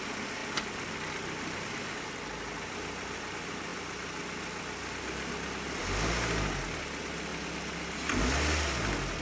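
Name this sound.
car engine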